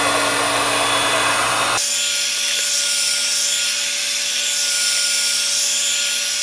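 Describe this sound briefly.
Electric heat gun running steadily, its fan whining and hot air rushing, as it shrinks a molded heat-shrink boot onto a wiring harness branch point.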